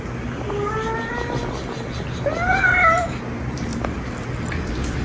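Domestic cat meowing twice: a short, fairly level meow about half a second in, then a second meow that rises and falls in pitch.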